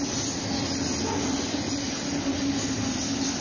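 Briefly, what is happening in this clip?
Double-stack intermodal freight train's cars passing close by: a loud, steady rumble and rush of steel wheels on rail, with a few brief clanks.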